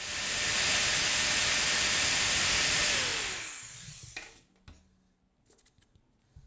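Electric drill running for about four seconds as it bores a hole through the plastic centre hub of a CD, then winding down with a falling whine once the trigger is released. A few light handling clicks follow.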